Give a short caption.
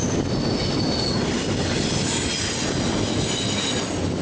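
Double-stack intermodal freight train's well cars rolling past close by: a steady rumble of steel wheels on rail.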